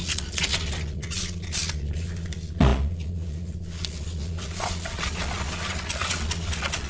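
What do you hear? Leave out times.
Plastic front fairing of a Triumph Street Triple RS being handled on a workbench.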